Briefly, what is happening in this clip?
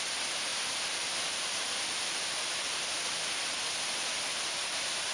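Waterfall in high flow, whitewater cascading over granite ledges and boulders: a loud, steady rush of water that does not change.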